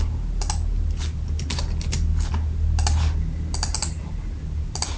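Computer keyboard keystrokes and mouse clicks, irregular and unhurried, over a steady low hum.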